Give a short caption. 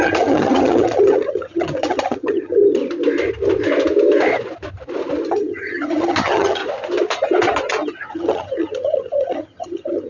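A flock of domestic pigeons cooing almost without pause, several birds overlapping.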